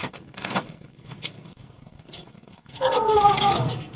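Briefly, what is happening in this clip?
Light clicks and taps of wooden popsicle sticks being handled.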